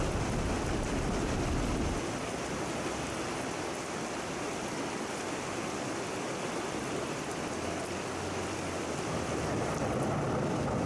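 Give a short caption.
Thunderstorm downpour.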